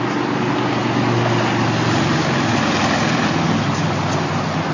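Low, steady engine hum, swelling a little about one and a half seconds in and easing off toward the end, with a few faint light clicks over it.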